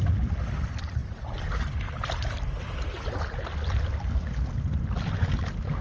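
Wind buffeting the microphone, a steady low rumble, with the faint lapping of small waves at the water's edge.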